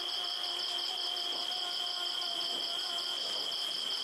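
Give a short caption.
Insects chirping: a continuous high trill, with trains of rapid pulsed chirps above it that start and stop.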